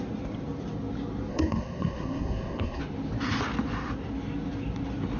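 Handling noise: a few sharp knocks and clicks about one and a half seconds in, the loudest near the three-second mark, then a short soft rustle.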